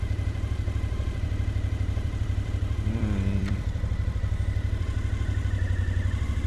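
Suzuki V-Strom DL1000's V-twin engine running steadily at low revs as the bike is turned slowly on gravel.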